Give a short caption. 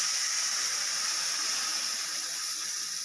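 Seeded banana pieces sizzling in hot mustard oil in a steel kadai, with a steel spatula clicking and scraping against the pan.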